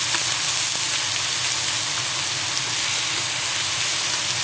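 Cod and whitebait frying in hot oil: a steady sizzle.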